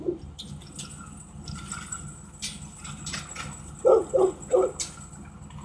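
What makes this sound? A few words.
dog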